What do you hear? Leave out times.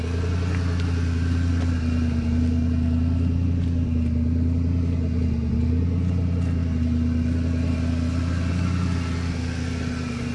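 A vehicle engine running steadily as a low hum. It gets louder.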